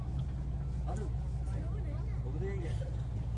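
A boat's engine running with a steady low hum, with people's voices in the background.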